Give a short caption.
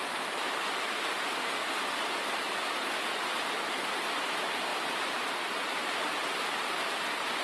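Violent hailstorm: hailstones bigger than a one-franc coin pound the paved street and rooftops in a dense, steady rushing noise likened to a military jet passing overhead.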